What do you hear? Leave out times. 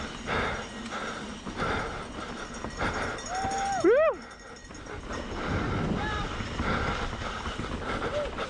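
Mountain bike running fast down a rough dirt trail, heard from the rider's camera: a continuous rattling and clattering of the bike over the ground, with tyre noise throughout.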